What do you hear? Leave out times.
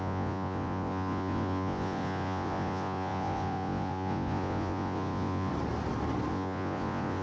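Go-kart engine running at race pace, its pitch rising and falling again and again as it speeds up and slows for the corners.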